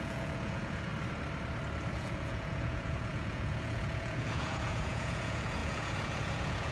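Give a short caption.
Steady mechanical rumble with a faint constant hum, like a vehicle engine running nearby.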